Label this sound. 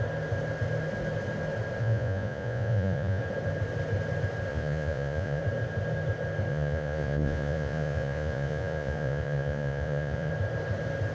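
hum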